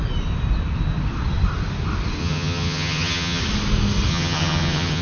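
Small RC airplane's motor and propeller passing low overhead: its buzz swells to a peak about three and a half seconds in, then fades.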